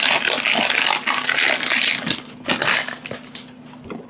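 Plastic popcorn bag crinkling as it is handled, dense at first and thinning into a few scattered crackles, dying away after about three seconds.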